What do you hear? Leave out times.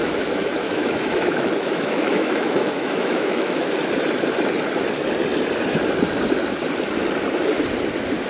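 River water rushing steadily, a constant even flow noise.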